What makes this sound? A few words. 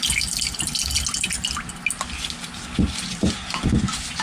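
dripping liquid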